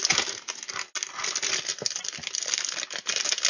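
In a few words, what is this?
snack wrapper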